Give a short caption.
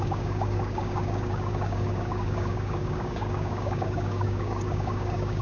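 Aquarium water trickling and bubbling steadily from the tank's circulation, over a constant low hum.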